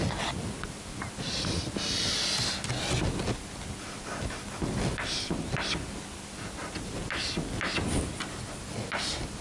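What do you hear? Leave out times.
Chalk drawing on a chalkboard.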